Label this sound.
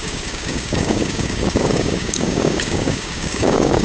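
boat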